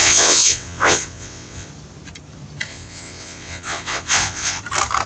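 Scissors snipping through cardstock, with paper rustling as it is handled: a burst in the first second, a pause, then more snips and rustles after about three and a half seconds.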